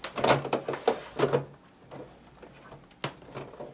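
Sheet-metal cover of a desktop computer case being slid and pressed back onto the chassis: several short scraping rubs in the first second and a half, then one sharp click a little after three seconds.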